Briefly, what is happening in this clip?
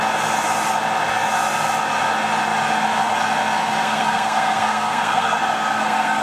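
Bench belt sander running steadily, with a few brief scuffs as split bamboo strips are pressed against the belt to sand the internodal dams.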